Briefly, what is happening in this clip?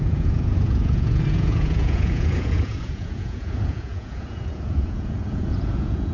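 Street traffic with a heavy low rumble.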